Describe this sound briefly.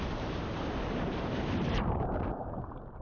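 Breaking surf rushing loudly over a sea kayak, with wind on the microphone.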